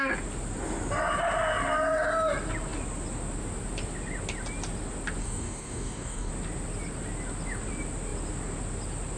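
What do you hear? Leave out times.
A rooster crowing.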